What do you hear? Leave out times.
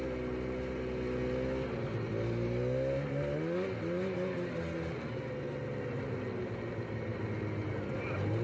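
Snowmobile engine running under way.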